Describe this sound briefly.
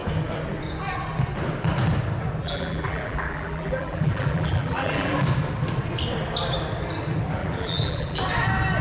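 Players' voices and calls echoing in a large gymnasium, with running footfalls and sneaker squeaks on the hardwood court.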